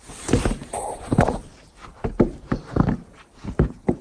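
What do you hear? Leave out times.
Footsteps on the snow-dusted wooden plank deck of a suspension bridge.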